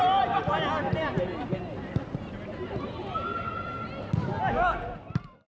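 Shouting voices of footballers on an outdoor pitch, calling "go", with a sharp thud of a football being kicked about four seconds in; the sound then cuts out to silence near the end.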